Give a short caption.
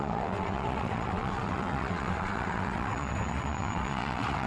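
Steady road traffic from a highway.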